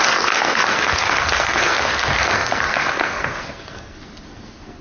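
Audience applauding, dense clapping that dies away about three and a half seconds in.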